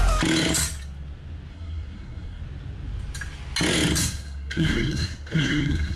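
A vintage Stihl 020 AVP chainsaw being pull-started on its recoil starter: a first hard pull about three and a half seconds in, then more pulls and a rhythmic series of strokes near the end, about three a second. The engine turns over but never fires, which the owner puts down to no spark and probably a failed ignition coil.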